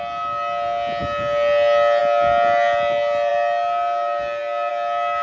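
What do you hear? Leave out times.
Federal Signal Thunderbolt 1000T outdoor warning siren sounding its monthly test.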